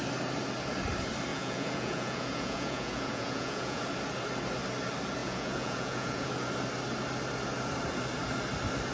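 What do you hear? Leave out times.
World Dryer Model RA hand dryer running steadily, a rush of blown air over a steady motor hum with a faint high whine.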